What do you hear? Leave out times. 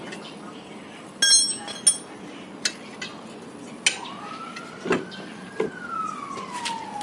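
Metal hand tools clinking on a car's front steering knuckle and ball joint.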